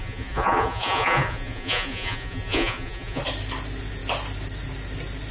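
Mustard, cumin, fenugreek and ajwain seeds popping in hot oil in a pan as a spice tempering: scattered sharp pops, a few close together near the start, then single pops about every second.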